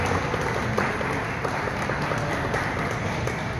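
A small group of listeners applauding with hand claps, the clapping easing off slightly toward the end.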